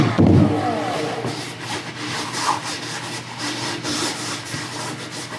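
Handheld heat gun switched off, its fan winding down with a falling whine, then a knock as it is set down on the workbench, followed by light rubbing and handling noises of EVA foam pieces.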